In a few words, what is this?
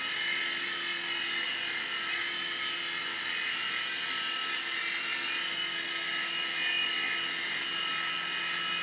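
RC helicopter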